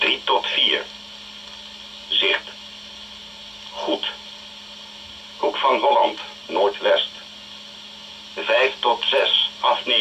listening to the wheather forecast of the netherlands coastguard at 19 p.m.
the city, the country & me: june 28, 2011
Workum, The Netherlands, 28 June 2011